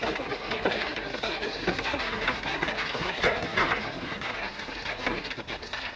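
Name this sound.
rattling car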